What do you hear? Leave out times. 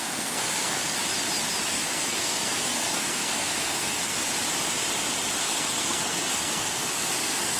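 River water pouring over a low concrete weir and churning into whitewater below it: a loud, steady rush.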